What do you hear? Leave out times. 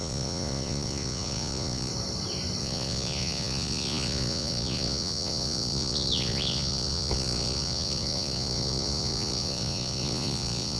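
Steady high-pitched insect chorus, with songbirds giving repeated short downward-sliding calls over it.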